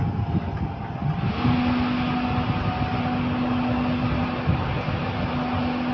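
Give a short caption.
Class 91 electric locomotive humming steadily over a wash of fan-like machine noise.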